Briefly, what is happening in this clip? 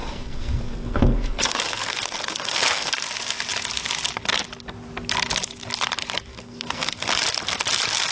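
Plastic wrapper of a Tim Tams chocolate biscuit packet crinkling in repeated bursts as it is handled and opened.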